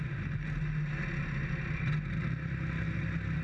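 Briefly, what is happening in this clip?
Dirt-track modified race car engine running hard from inside the cockpit.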